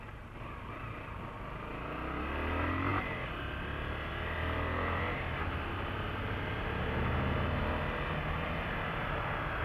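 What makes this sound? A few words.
motorcycle engine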